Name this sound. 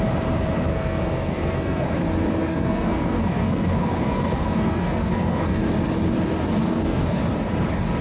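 wood chipper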